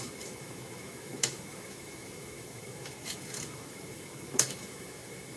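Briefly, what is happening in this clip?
Small sharp clicks of seed beads and fine wire being handled in the palm as beads are threaded onto the wire.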